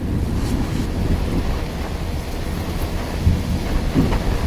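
Heavy thunderstorm rain pouring down in a steady rush, with a low rumble of thunder underneath.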